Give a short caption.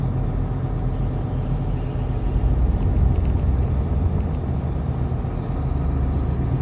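Engine and road noise inside a truck cab as it drives slowly.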